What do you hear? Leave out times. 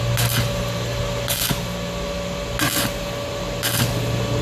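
Stick welding with an inverter welder on thin sheet-steel fender.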